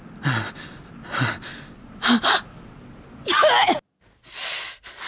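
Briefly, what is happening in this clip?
Heavy, ragged panting of a worn-out, injured anime character.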